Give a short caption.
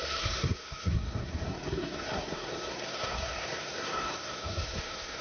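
Vertical machining centre cutting a pocket into a piston: steady spindle and cutting noise with a high whine and uneven low thumps.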